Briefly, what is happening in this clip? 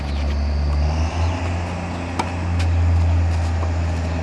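Tennis balls struck with rackets during a rally on a clay court.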